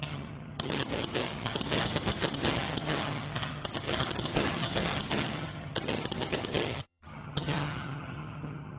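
Aerial fireworks bursting: a dense run of rapid crackles and bangs that breaks off abruptly about six and a half seconds in, followed by a deep boom and another sharp bang near the end.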